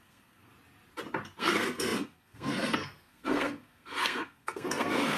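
Steel parts being dragged across a wooden workbench top by hand. A run of short scrapes begins about a second in, then one longer continuous scrape follows near the end.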